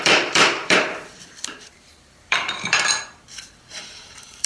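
Mallet rapidly striking a quarter-inch chisel, about three or four blows a second, chopping out dovetail waste between saw kerfs; the blows stop about half a second in. A brief rustle follows about two seconds in, and a single sharp click near the end.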